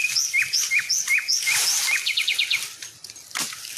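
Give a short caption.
Birds calling and singing: repeated rapid chirping trills and short high whistles.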